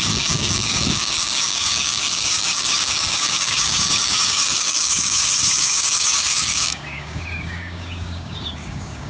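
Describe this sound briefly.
Fly reel's click-and-pawl drag clicking rapidly as a hooked trout pulls line off.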